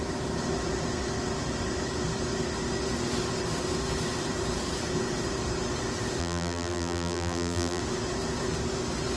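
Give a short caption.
Steady hum of HVAC equipment running, with a few held tones over an even rush of air.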